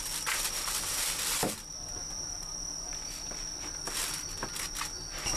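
A plastic carrier bag rustling and being set down on a wooden counter, then a paper food tray handled, in short crinkles and light knocks, the loudest about one and a half seconds in. A steady high insect trill runs underneath.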